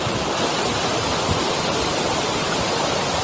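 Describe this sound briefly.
Steady loud rush of a waterfall.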